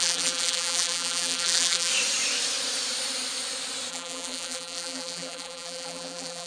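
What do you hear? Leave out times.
A mass of honeybees buzzing steadily, a low even hum.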